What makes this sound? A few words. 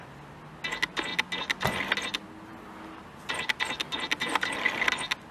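RC crawler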